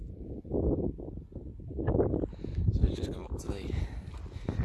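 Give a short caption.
Wind buffeting the microphone with a low, uneven rumble.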